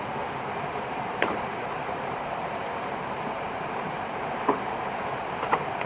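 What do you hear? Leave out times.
Steady rush of running stream water, with about eight sharp crackling pops from the charcoal and dry-grass fire scattered unevenly through it.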